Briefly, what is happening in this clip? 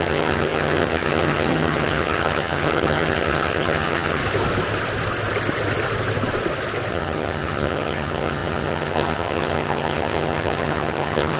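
Shallow, rocky forest stream running over stones and a small cascade: a steady rush of water.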